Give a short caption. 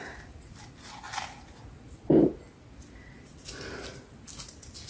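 A small folded paper slip being handled and unfolded: light crinkling and rustling of paper.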